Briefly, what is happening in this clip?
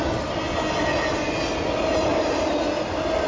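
Autorack freight cars of a long train rolling steadily past, with continuous wheel-on-rail noise and faint high squealing tones that drift in pitch.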